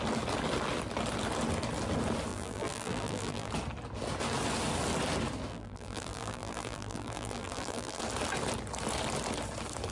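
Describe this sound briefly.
Plastic shipping bag crinkling and rustling in irregular bursts as it is handled and opened, ending with a jacket in a clear plastic bag being pulled out.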